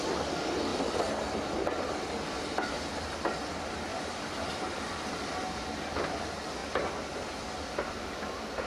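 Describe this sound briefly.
Steam-hauled passenger coach rolling along the track, heard from an open carriage window: a steady running noise with the clickety-clack of wheels over rail joints.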